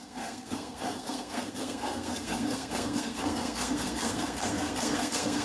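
Quanser Shake Table II driving a plastic rod-and-connector bridge model back and forth: a fast, even rattle of about six clicks a second from the model's joints and the table, growing louder, over a steady electric hum.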